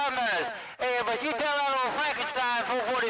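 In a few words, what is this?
CB radio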